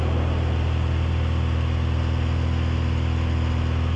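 Cessna 182's piston engine and propeller droning steadily in the cabin at climb power just after takeoff.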